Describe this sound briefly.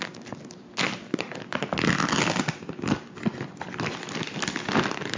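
Clear plastic Ziploc zip-top bag crinkling and rustling in irregular bursts as it is handled close to the microphone, with a few sharp snaps of the plastic.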